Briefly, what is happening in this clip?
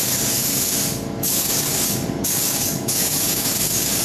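Compressed-air spray gun spraying high-build primer.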